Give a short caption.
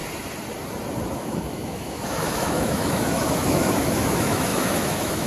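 Ocean surf breaking and washing up a pebble beach.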